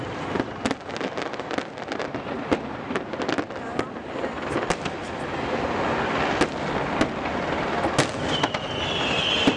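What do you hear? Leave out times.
Aerial fireworks shells bursting in a rapid series of bangs over a continuous rumbling din.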